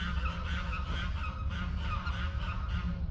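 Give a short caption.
Several waterfowl calling continuously, their calls overlapping, over a low steady rumble.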